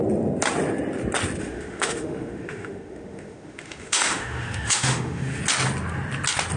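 A series of about seven sharp cracks like small-gun shots or hard strikes, irregularly spaced under a second apart. A low steady hum comes in about four seconds in.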